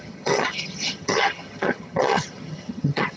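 Chopsticks knocking and scraping in a wok as stir-fried ramen noodles are stirred: a handful of short, separate strokes with quiet gaps between.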